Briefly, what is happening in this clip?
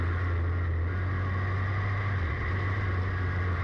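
A 602 sportsman dirt-track race car's small-block V8 crate engine running hard at racing speed, heard from on board the car.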